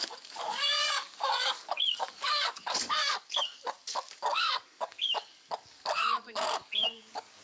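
Domestic chicken cackling loudly in alarm. Runs of quick clucks each end in a higher drawn-out squawk, repeating about every one and a half seconds.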